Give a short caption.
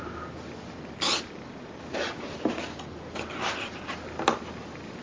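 Aerosol spray can of finish being sprayed in short bursts: about eight brief hisses, several in quick pairs, with softer ones between, as light coats are misted on.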